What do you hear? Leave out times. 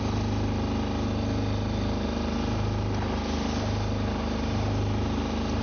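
Motorboat engine running steadily while under way, a constant low drone.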